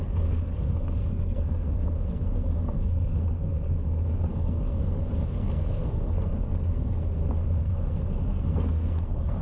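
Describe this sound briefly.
Loud, steady low rumble of wind buffeting a camera microphone on a cyclocross bike ridden at race speed, mixed with tyre noise over a paved path and snowy grass.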